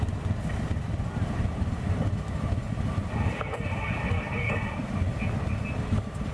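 Antique John Deere tractor's two-cylinder engine running at slow parade pace, a steady, low, rapid pulsing.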